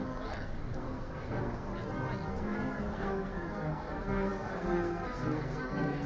Broad Street, Reading, UK - Christmas on Broad Street Soundwalk (West to East)
A short soundwalk from the pedestrianised section of Broad Street in Reading from west to east, passing the Salvation Army band, buskers, small PAs on pop-up stalls and RASPO steel pan orchestra. Binaural recording using Soundman OKM Classics and windscreen 'ear-muffs' with a Tascam DR-05 portable recorder.